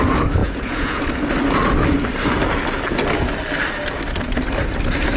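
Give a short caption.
Electric mountain bike ridden over dry, rocky dirt singletrack: a constant rush of tyres on dirt and wind, broken by frequent knocks and rattles from the bike over rocks, with a low steady hum from the pedal-assist motor.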